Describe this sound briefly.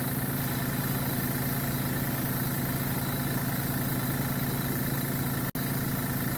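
Small airbrush compressor running with a steady hum.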